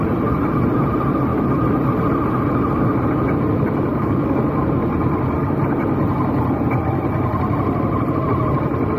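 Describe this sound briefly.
Motorcycle engine running with steady road and wind noise while riding down a steep, rough road.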